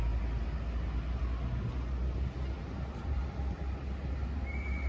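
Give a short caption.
Heavy diesel engines of a Unimog, trucks and tractors driving slowly past close by, the rumble swelling as each one passes.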